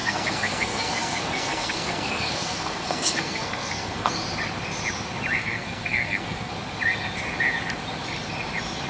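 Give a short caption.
Birds chirping and calling repeatedly.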